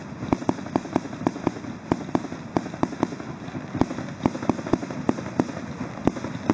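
Fireworks going off in a fast, fairly even run of sharp pops, about four a second, over a steady hiss.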